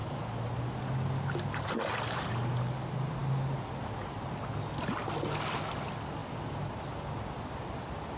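Hooked king salmon splashing at the river surface while being played on the line: a sharp splash about one and a half seconds in and another a few seconds later, over a low steady hum.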